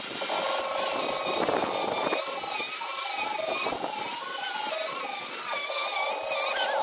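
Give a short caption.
Electric angle grinder with an abrasive disc running against the steel of an axe head, sanding and polishing it. A steady motor whine over a high hiss of abrasion, its pitch wavering as the disc is pressed onto the metal.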